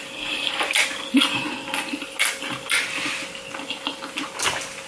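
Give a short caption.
Close-miked eating sounds: chewing with scattered small clicks and smacks.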